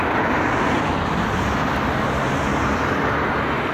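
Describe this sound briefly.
Low, continuous rumble of a Boeing 747-400F's four jet engines on final approach, heard from a distance.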